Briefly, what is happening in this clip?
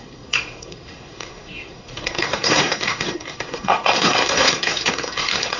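Kitchen prep clatter of clams and enamel containers: rustling.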